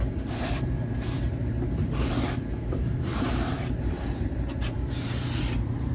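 Cloth towel rubbed across a hardwood floor under a bare foot, making a series of short swishing strokes, a little over one a second, over a steady low hum.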